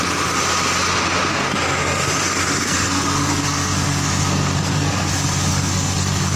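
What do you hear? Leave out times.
Motor grader's diesel engine running steadily as the grader drives away, growing gradually fainter.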